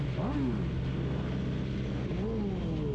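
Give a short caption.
Sport motorcycle engine running under way, heard from the rider's seat, its revs rising and falling several times as it accelerates and eases off in traffic.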